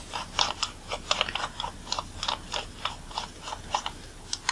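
Front optical group of a Nikon Nikkor 20mm f/2.8D lens being unscrewed by hand: a quiet, irregular run of small clicks and scrapes, several a second, from fingers gripping and turning the threaded metal barrel.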